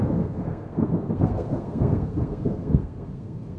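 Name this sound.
thunder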